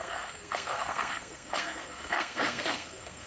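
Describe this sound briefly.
Water splashing and sloshing as a person wades through a shallow stream.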